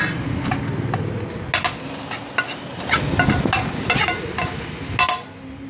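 A metal spoon scraping and clinking against a frying pan as food is scraped out into a stainless steel dog bowl: irregular scrapes and knocks, with a louder knock near the end. A steady low rumble sits underneath.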